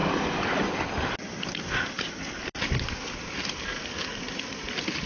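Wind noise on the microphone, with a few sharp clicks of handling about one and a half and two and a half seconds in. The sound cuts out abruptly twice, at edits.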